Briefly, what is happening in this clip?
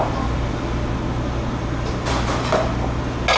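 Metal cookware and utensils clinking and clanking a few times.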